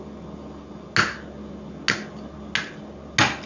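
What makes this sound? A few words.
caramel crust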